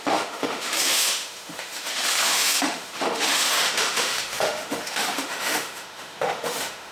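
Wrapping paper being torn and crumpled off a gift in a run of loud ripping rustles, with the cardboard box inside being handled; the rustling dies away near the end.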